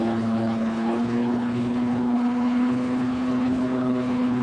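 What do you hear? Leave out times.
Model airplane engine running at a steady, high pitch, recorded from on board the plane.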